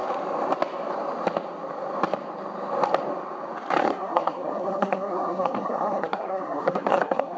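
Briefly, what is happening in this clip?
Hard skate wheels rolling fast over a concrete sidewalk: a steady rumble with frequent sharp clicks.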